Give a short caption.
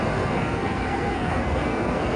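JR E353 series electric train running past close by.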